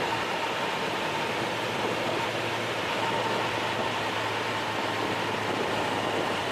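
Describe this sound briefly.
Vehicle engine running under a steady rush of road and wind noise.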